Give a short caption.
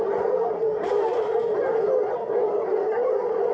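A large pack of boar-hunting hounds baying together in one continuous, dense chorus. They are excited and giving tongue while held back from their daily feed.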